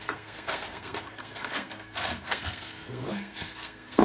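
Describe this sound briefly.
Styrodur rigid foam slabs rubbing and scraping against each other and the baseboard as they are slid and lifted, a series of short rasping strokes. A faint steady hum from two 3D printers runs underneath.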